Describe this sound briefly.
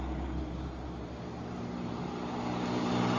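Heavy diesel trucks and cars passing close by on a road.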